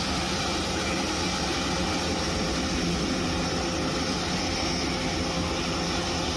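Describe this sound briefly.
Airbus A400M's four turboprop engines and eight-bladed propellers running as the aircraft taxis past.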